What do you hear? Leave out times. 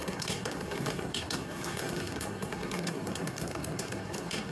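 Thin stream of tap water splashing into a steel sink, broken up into irregular ticks and patters as a cat paws through it, over a steady low hum.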